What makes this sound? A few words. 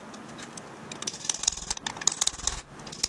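milling machine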